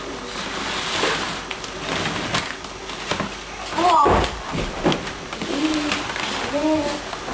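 Low, indistinct voices with scattered knocks and bumps as things are shifted about under a desk. The loudest moment, about halfway through, is a short sound that wavers up and down in pitch.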